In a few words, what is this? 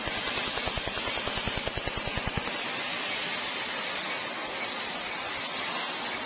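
tattoo laser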